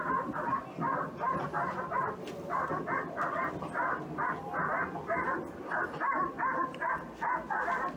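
Dogs barking rapidly and without pause, about three to four barks a second. It is a recording played back as part of an exhibit.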